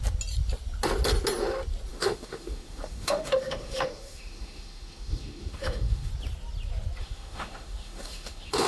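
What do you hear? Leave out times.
Scattered metal clinks and knocks of wrenches working on a walking tractor's single-cylinder diesel engine and of tools in a metal toolbox, with no engine running. Chickens cluck at times in the background.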